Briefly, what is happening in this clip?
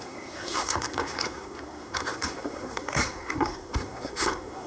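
Clear plastic slime tub being closed and handled: its snap-on lid pressed down with a series of sharp plastic clicks and taps.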